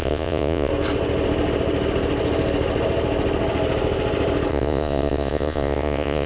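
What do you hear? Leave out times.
Nova GTS1500 wood chipper running steadily with nothing being fed in, its engine holding an even speed.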